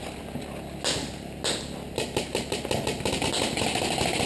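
Game guns firing: two single sharp shots about half a second apart, then from about two seconds in a run of rapid shots that becomes a fast even rattle of automatic fire near the end.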